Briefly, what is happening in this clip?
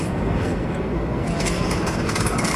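Outdoor city background: a steady low rumble.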